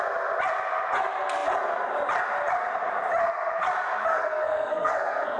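German Shepherd barking and yipping rapidly and almost without pause, about two barks a second, worked up by a bite tug during protection training.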